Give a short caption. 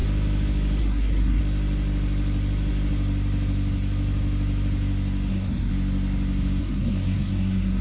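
Honda S2000's four-cylinder VTEC engine idling steadily through an Amuse R1 Titan exhaust with a TODA header and decat pipe.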